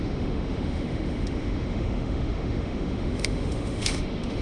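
Steady low outdoor rumble, with two short sharp clicks near the end.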